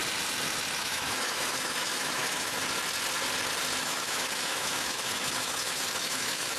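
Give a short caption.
Robotic arc welding.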